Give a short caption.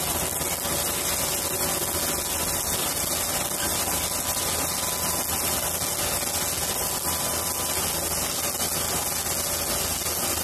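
Stick-welding arc from a 3/32-inch 6013 electrode at about 70 amps.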